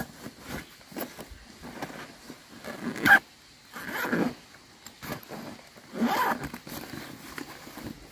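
Zippers on a fabric backpack being pulled, a few short rasping zips, among rustling as the bag is packed and handled.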